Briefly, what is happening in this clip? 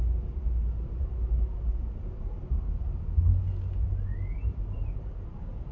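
Low, uneven outdoor rumble.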